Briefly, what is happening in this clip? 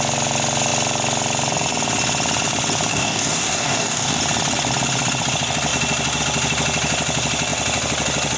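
Yamada 7 HP single-cylinder engine running steadily on its break-in run as a new engine, with its speed shifting slightly a few times.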